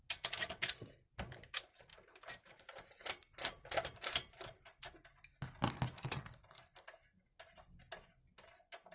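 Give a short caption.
Metallic clicks and clinks of a socket wrench working the nuts that hold the carburetor of a small petrol generator, with loose nuts and tools handled on the bench.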